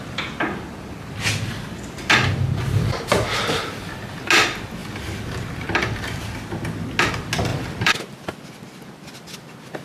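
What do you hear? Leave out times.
Handling noises from a wooden chair and its plastic bar clamp being moved about on a wooden table: a run of irregular sharp knocks and clacks, three of them loud.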